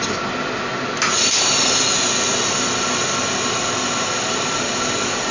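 TIG welder tacking a 3-inch stainless steel turbo pipe: a steady hiss of the arc, with two short clicks about a second in.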